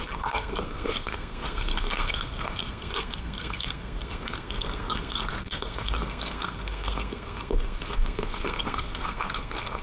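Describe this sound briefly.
Close-miked chewing and biting of fried spring roll, with irregular crisp crunches and clicks.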